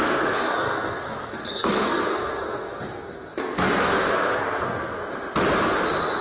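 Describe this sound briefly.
Squash rally.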